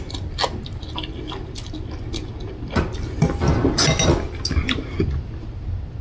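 A person chewing a mouthful of ramen noodles: faint, scattered small mouth clicks, a little louder for a moment about four seconds in.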